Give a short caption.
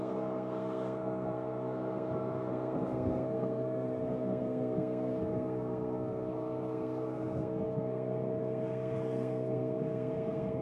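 A small open boat's outboard motor running at a steady speed.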